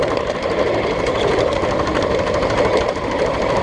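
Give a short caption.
1/8-scale live steam locomotive, a Northern (4-8-4), working along the track with a rapid, even run of exhaust chuffs that goes on without a break.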